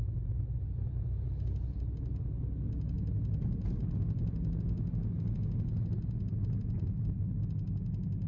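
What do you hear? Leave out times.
Steady low rumble of a car driving along a road, heard from inside its cabin.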